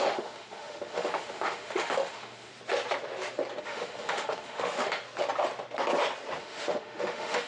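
Cardboard trading-card gift-set box being opened by hand and its fold-out cardboard insert pulled out: a string of irregular scrapes and rustles of card.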